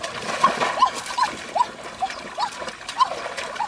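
Water splashing as feet and hands churn a shallow stream, with a short animal call repeating two to three times a second over it.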